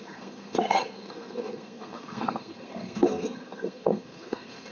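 A few separate clinks and knocks of a utensil against a metal cooking pot, the loudest about three seconds in, with quiet between them.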